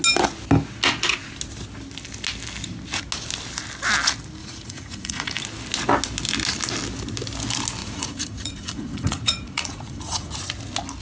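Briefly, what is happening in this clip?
Thick, textured slime being worked out of a plastic tub into a glass bowl and pressed with the fingers: faint, scattered crackling and small pops.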